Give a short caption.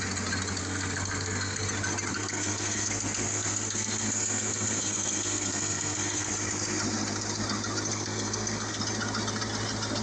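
Wheat thresher running steadily: a continuous mechanical drone with a low hum from its drive and threshing drum.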